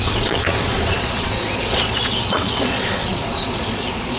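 Birds chirping and singing, with a few sharp clicks about half a second in and again near the middle, over a low steady rumble.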